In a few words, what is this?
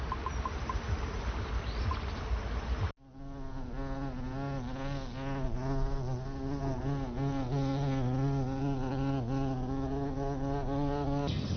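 insect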